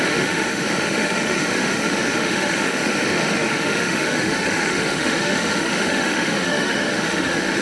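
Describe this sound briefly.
Handheld butane torch burning with a steady hiss, its flame on the copper pipe at a refrigerator compressor to unsolder the pipe for refrigerant charging.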